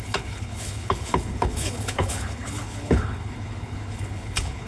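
Meat cleaver chopping a poached chicken on a thick wooden chopping board: a run of sharp, uneven chops, about eight in five seconds, the heaviest about three seconds in, over a steady low hum.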